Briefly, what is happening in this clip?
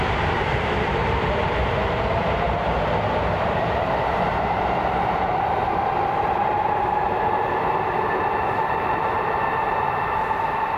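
Sendai Subway Namboku Line train pulling out of the station.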